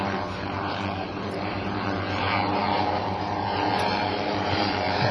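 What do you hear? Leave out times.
Large radio-controlled B-29 model flying on its four chainsaw-derived two-stroke engines.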